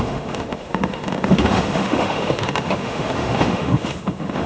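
Plastic kayak being dragged by its carry handle over brushy ground to the shore. The hull makes irregular scrapes and knocks.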